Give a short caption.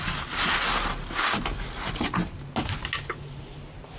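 Cardboard reel-to-reel tape boxes being handled: cardboard rustling and sliding against cardboard as a tape box is drawn out of its sleeve and opened. Small knocks throughout.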